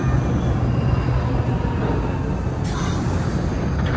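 NJ Transit Arrow III electric multiple-unit commuter train passing, loud and steady: wheels rumbling on the rails with a low hum underneath, and two sharp clicks about three and four seconds in.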